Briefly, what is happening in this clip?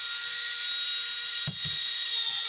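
Handheld rotary tool switched on and spinning up to a steady high whine, its bit grinding and scratching into the wood as it carves.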